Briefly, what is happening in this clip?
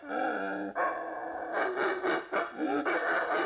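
Monkeys yelling.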